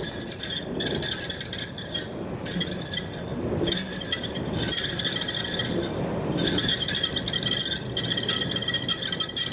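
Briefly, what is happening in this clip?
Train wheels squealing on the rails: a high-pitched squeal that cuts in and out again and again over the low rumble of the passing train.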